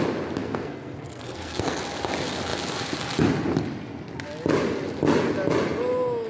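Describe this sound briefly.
New Year's fireworks going off across the neighbourhood: about five loud bangs at uneven intervals, each trailing off in a rolling rumble.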